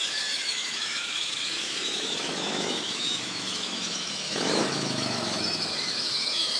Parque España, San José, Costa Rica - Birds at dusk
A large tree full of birds. Not sure what species. Zoom H2 with highpass filter post processing.